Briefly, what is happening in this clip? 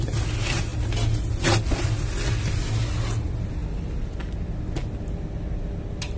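A hand squelching and scraping through thick wet sludge in a metal vacuum drum.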